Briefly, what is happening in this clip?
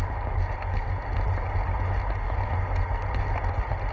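Wind and road vibration on a handlebar-mounted GoPro Hero 4 while a bicycle rides along a wet concrete path: a loud, steady low rumble with scattered faint clicks.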